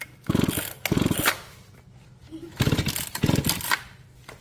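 Old chainsaw's recoil starter pulled four times in two pairs, the engine turning over through its compression strokes without starting. It is a compression check, which the seller reports as still very good.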